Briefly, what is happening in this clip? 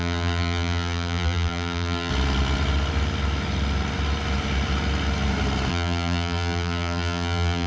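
Tractor-drawn forage harvester chopping standing maize and blowing it into a forage wagon, with the tractor engines running steadily under load.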